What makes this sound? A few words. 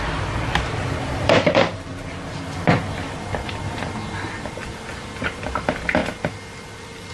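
plastic jug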